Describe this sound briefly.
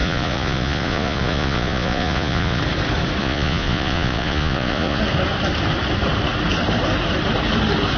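Steady rushing and splashing of fountain water jets falling into a pool, with a low rumble from wind on the microphone.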